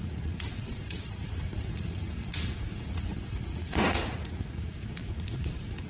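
Wood fire in a fireplace crackling over a steady low rumble of flames, with scattered small crackles and one loud pop about three and a half seconds in.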